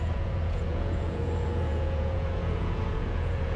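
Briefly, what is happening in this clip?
Bobcat S250 skid-steer loader's diesel engine running steadily, heard from inside the cab.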